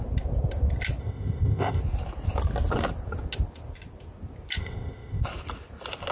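Cartridges being pressed one at a time into an MP5 magazine by hand, giving a few sharp metallic clicks at uneven intervals.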